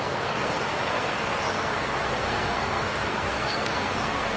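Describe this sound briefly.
Steady rustling hiss of the woodland background.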